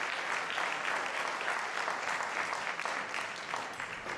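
Audience applauding, fading down over the last second or so.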